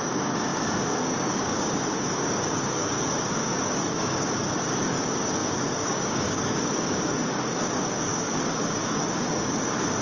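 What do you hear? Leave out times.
CNC lathe turning a large steel roll, the tool cutting steel, with a steady high whine over the machine's running noise.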